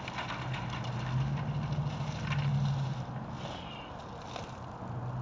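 Low vehicle engine hum that swells and fades twice, with a few light clicks and rustles as ice is shaken from a plastic bag into a plastic water cooler.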